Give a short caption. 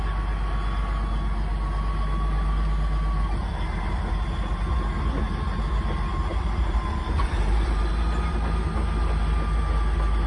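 Cat D8 bulldozer's diesel engine running under load, heard from inside the cab: a heavy low rumble with a thin steady whine above it that shifts slightly in pitch several times.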